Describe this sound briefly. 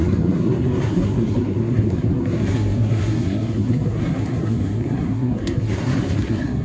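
Airliner cabin noise during landing, heard from a window seat: a steady rumble of engines and airflow with a faint whine slowly falling in pitch.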